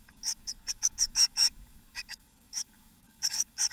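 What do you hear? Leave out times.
Tit nestlings inside a nest box calling in rapid runs of short, high-pitched, raspy notes, broken by brief pauses. This is the continual begging chatter of a well-grown brood.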